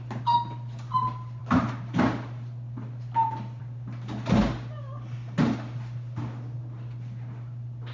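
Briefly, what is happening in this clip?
Offstage commotion: a series of thumps and bangs.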